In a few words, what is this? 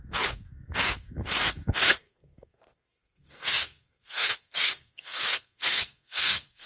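compressed air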